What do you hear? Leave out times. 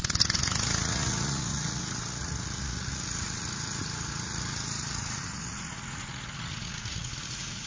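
Honda HRS536 walk-behind mower's four-stroke engine running steadily while cutting grass.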